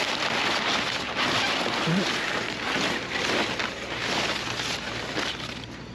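Packaging rustling and crinkling in irregular crackly bursts as exhaust parts are pulled out of their wrapping, easing off near the end.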